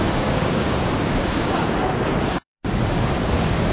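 Steady rush of white water as the creek pours over a waterfall and rocks in the slot canyon. The sound cuts out completely for a moment about two and a half seconds in, then comes back the same.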